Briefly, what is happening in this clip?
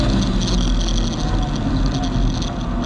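Modified 2014 Nissan GT-R's twin-turbo V6, with a 4-inch aftermarket exhaust, heard from inside the cabin while driven hard on a race track. The engine note climbs under acceleration and drops several times.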